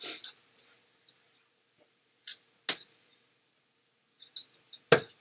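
A steel-tip dart striking the dartboard about four and a half seconds in, a single sharp impact, after a few faint clicks and rustles.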